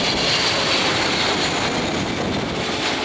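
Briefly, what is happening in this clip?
Boeing 777 airliner's turbofan engines.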